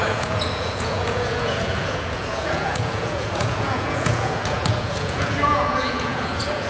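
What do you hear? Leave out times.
Basketballs bouncing on a hardwood gym floor amid a steady background murmur of many voices, echoing in a large hall.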